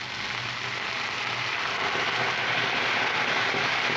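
Rabbit pieces and onions sizzling in butter in a hot pan, the sizzle swelling louder as a little water is poured in.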